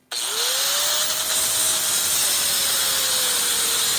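Corded electric angle grinder switched on about a third of a second in, its whine rising as it spins up, then running steadily while the disc cuts into the steel shell of a catalytic converter. Its pitch sags slowly as the disc bites into the metal.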